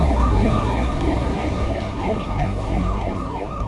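Ambulance siren in a fast rising-and-falling yelp, about four sweeps a second, over a low steady rumble. It fades out near the end.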